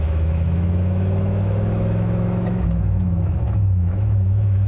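The 1967 Ford F-250 truck's engine runs, heard from inside the cab as a steady low drone. Its note shifts about three seconds in.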